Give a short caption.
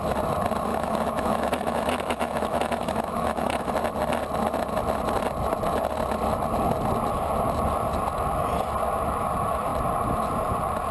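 Road bicycle rolling at race speed: a steady rush of wind over the microphone mixed with tyre noise on asphalt.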